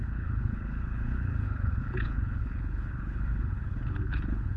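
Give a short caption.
ATV engine running steadily under way, heard close up from the rider's own machine, with a few sharp knocks and rattles scattered through it.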